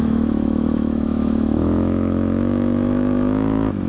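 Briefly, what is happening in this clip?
Yamaha Warrior 350's single-cylinder four-stroke engine, fitted with an FCR39 carburettor and a custom exhaust, revving up and down under a riding throttle.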